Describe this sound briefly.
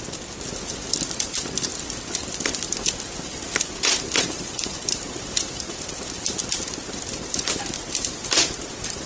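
Fireplace fire crackling: scattered sharp snaps and pops over a faint hiss.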